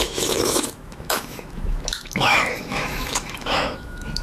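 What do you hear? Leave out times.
Close-up eating sounds of noodle soup.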